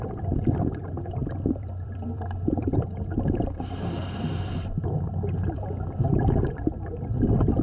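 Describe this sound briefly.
Scuba diver breathing through a regulator underwater.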